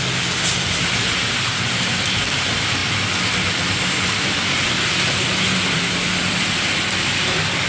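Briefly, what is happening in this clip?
H0-scale model train running on its track: a steady hissing rolling noise over a low motor hum, with a few faint clicks.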